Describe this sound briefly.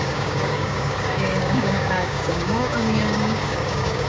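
Meat and onions sizzling steadily in hot oil in an open stovetop pressure cooker.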